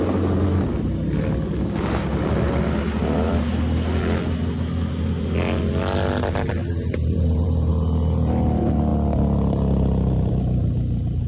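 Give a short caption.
Motorcycle engines running and revving, several bikes at once, with repeated revs rising and falling in pitch.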